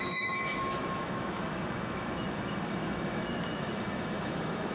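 NJ Transit Comet passenger coaches rolling past a station platform at speed, a steady rumble and rush of wheels on rail. In the first second there is also a brief high ringing tone.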